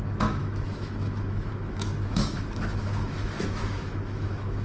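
Motorcycle saddlebag being closed up by hand: a few sharp clicks of its fastenings, the loudest about two and a half seconds in, with handling rustle between.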